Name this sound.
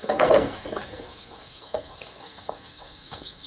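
woodworking tool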